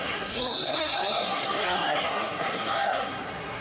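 Indistinct voices of several people calling out at once in a gymnasium, overlapping short shouts with no clear words.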